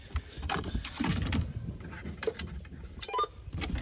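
Handling noise on a fiberglass boat console: irregular clicks, knocks and rubbing as a console hatch with a clear plastic panel is moved, with a short squeak about three seconds in and a sharp knock near the end.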